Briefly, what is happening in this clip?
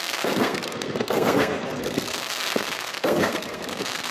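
Multi-shot consumer firework cake, EK66079 'Earthquake Shake', firing.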